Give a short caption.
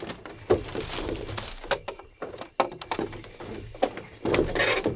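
Irregular thunks, knocks and cracks of bamboo being chopped and fitted by hand with a knife, in clusters of strokes with short pauses between.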